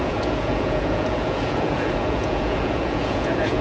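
Steady low noise with faint, indistinct voices of people talking at a distance.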